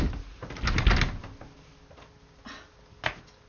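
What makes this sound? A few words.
door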